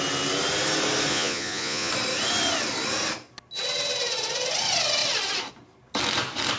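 Cordless drill driving a screw up through a wooden board into the ceiling, its motor pitch rising and wavering with trigger and load. It runs for about three and a half seconds, stops briefly, runs again, then gives a few short bursts near the end as the screw seats.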